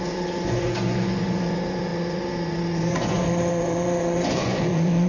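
Hydraulic chip briquetting press running: its motor and hydraulic pump hum at a steady pitch, growing louder for a stretch near the end. Three sharp knocks come through the hum, about a second in, about three seconds in, and between four and five seconds in.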